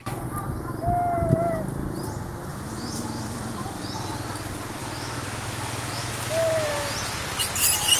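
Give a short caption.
Birds calling in the trees.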